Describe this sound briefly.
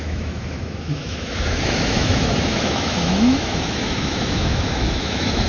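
Sea waves washing against the shore, with wind buffeting the microphone.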